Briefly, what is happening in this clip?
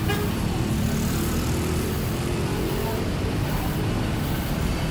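Steady road traffic noise of passing motor vehicles, with a low engine hum.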